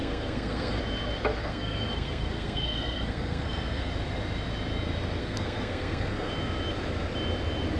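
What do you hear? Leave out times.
Heavy diesel earthmoving machinery running steadily with a deep engine rumble.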